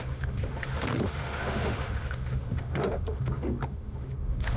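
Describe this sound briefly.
Water lapping and splashing against the side of a small open boat as a grey whale surfaces alongside, over a steady low wind rumble on the microphone. Short splashes come throughout.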